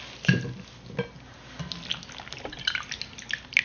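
Salted julienned radish strips being squeezed by hand over a glass bowl of brine: water dripping and splashing back into the bowl in scattered drips, with one louder bump about half a second in.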